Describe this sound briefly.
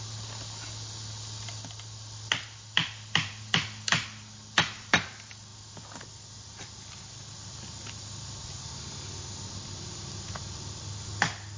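Sharp knocks of a wooden wedge being hammered into a branch section to split it along the grain.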